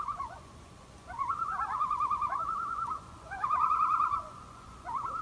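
Common loons giving tremolo calls: rapid wavering, laughing cries in repeated bursts of about a second, several voices overlapping.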